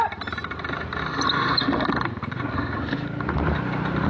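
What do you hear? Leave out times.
Dirt bike engine running on the trail.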